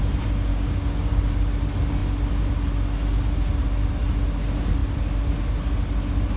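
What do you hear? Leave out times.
Interior of a Kawasaki–CSR Sifang C151A metro train: steady running rumble with a constant hum as it slows into a station.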